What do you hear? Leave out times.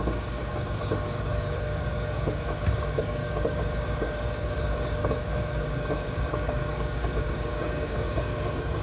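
Benchtop ultrasonic cleaner running a cleaning cycle with its lid on: a steady hiss with a few faint ticks.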